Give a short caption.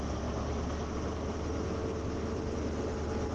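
Class 43 HST power car's diesel engine running under power as the train pulls away: a steady low drone that builds slightly.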